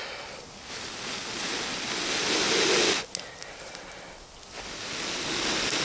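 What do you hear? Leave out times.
A person blowing hard into a smouldering tinder bundle of dry grass and old man's beard, three long breaths that each build louder and cut off sharply, coaxing the ember into flame.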